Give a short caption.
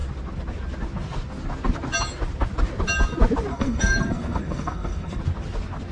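Gondola lift cabin running along its cable.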